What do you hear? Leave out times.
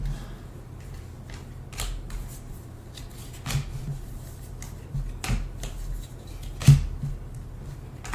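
2020 Bowman baseball cards being handled and flipped through by hand. Irregular clicks, taps and slides of card on card and on the table, with a few sharper taps, over a steady low hum.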